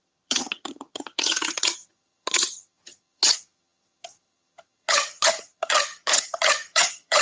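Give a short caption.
Plastic pop tube being pulled out and pushed back together: many short pops and rasps in quick runs, with a few short pauses.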